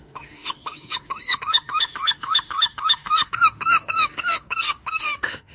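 A gull calling in a rapid run of short, clear notes, about four a second, for about five seconds.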